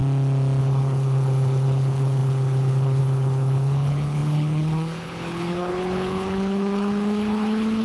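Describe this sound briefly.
Turbocharged stock Honda K24 four-cylinder with a Skunk2 Pro Series intake manifold making a baseline pull on an engine dyno.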